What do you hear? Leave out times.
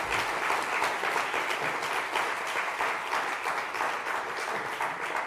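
Audience applauding.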